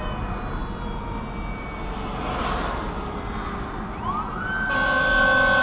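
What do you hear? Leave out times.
Fire engine siren wailing in long falling and rising sweeps.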